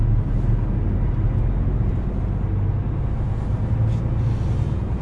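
Truck's diesel engine running with a steady low drone.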